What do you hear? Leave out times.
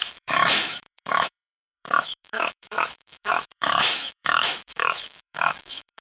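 Wild boar grunts.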